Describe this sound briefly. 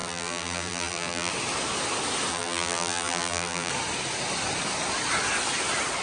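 Artificial waves in an indoor wave pool washing over the shallow tiled floor, a steady rush of splashing water.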